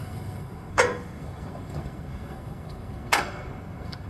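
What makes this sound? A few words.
panel nut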